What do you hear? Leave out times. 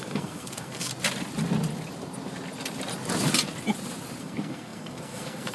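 Off-road 4x4 engine running low and steady while the vehicle crawls over a rough, rutted dirt track, heard from inside the cabin, with frequent knocks and loose rattles as the body jolts over the ruts.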